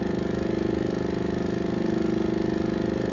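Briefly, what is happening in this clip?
16mm film projector running during transfer: a steady, unchanging mechanical hum with a fast fine clatter underneath.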